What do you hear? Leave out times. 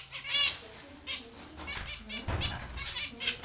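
Diamond doves moving and fluttering in a wire cage: scattered wing flaps, clicks and rustles.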